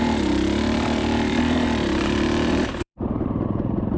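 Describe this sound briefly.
Dirt bike engine running under way, its pitch dipping and rising with the throttle.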